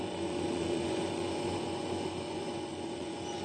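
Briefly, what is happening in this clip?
Freezer cold room's refrigeration compressor running, a steady hum holding one even tone over a constant mechanical noise.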